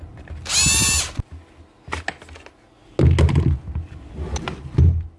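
A short whir from a small power tool, about half a second long, about half a second in. Then knocks and plastic clatter as the drill's handle casing is pulled off and set down, the loudest knocks near the start and end of that stretch.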